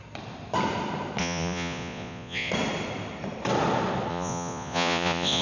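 Badminton rackets striking a shuttlecock back and forth in a doubles rally, about seven sharp hits roughly a second apart, each echoing in a large hall.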